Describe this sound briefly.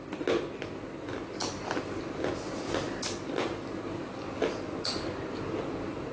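Sharp, irregular crunching and cracking from baked clay (terracotta) pot pieces being chewed, about twenty crisp cracks spread unevenly, over a steady low hum.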